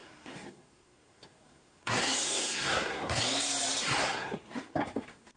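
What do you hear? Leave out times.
Wooden boards and clamps knocking and clattering as they are handled on a wooden workbench.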